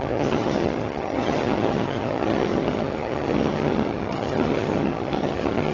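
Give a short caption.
A long container freight train running past close by: a steady loud rumble of the wagons with irregular clatter of the wheels over the rail joints.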